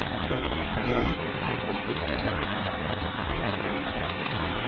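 Loud, steady static hiss from the audio channel of an analog FPV video link, with no motor or impact sounds in it.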